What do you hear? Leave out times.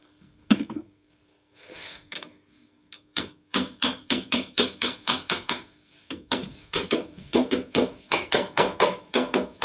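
Soft-faced mallet tapping a round steel clutch disc to seat it in a machine chuck: a few scattered knocks and clicks of the part being handled.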